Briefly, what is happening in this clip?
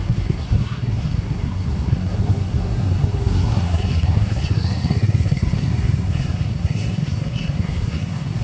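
Steady low rumble of motorbike and car traffic on a nearby road, with faint voices in the background.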